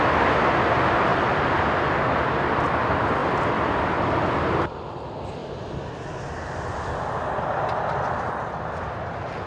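Jet engine noise of an Airbus A380 on its landing rollout: a loud, steady rush that slowly fades, then breaks off suddenly about five seconds in. A quieter jet rumble from a four-engine airliner on final approach follows, swelling and then easing slightly near the end.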